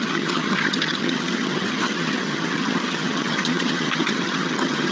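Steady rush of flowing river water, with scattered clicks and crunches of footsteps and dogs' paws on loose river stones.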